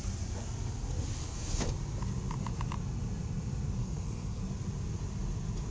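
Steady engine and road rumble heard from inside a car climbing a hill road, a car that has been cutting out on the climb. A click about two seconds in, then a quick run of four short beeps.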